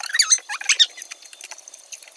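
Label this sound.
slurping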